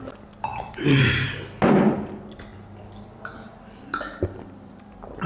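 A person burping and exhaling between gulps of a drink, with loud bursts about one and a half seconds in and again near the end, and faint clinks of glass mugs in between.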